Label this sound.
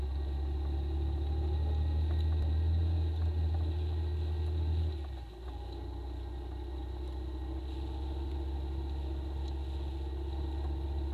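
ATV engine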